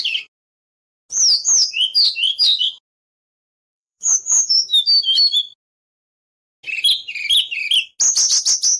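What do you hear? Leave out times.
Male brown-chested jungle flycatcher singing.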